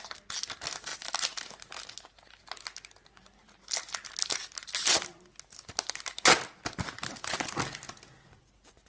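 Foil Pokémon booster pack being torn open and crinkled by hand: steady crackling with several sharp rips, the loudest about two thirds of the way through, fading near the end.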